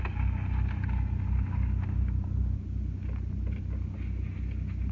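Steady low rumble of a car heard from inside its cabin, with a few light clicks about the start.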